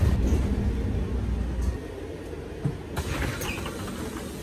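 City bus running, heard from inside the cabin: a steady low engine and road rumble that eases about two seconds in.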